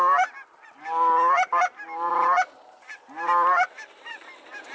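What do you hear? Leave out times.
Flocks of geese honking overhead.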